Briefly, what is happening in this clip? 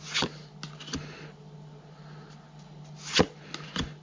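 Pokémon trading cards being slid and flicked one at a time through the hands: a handful of short swishes and snaps.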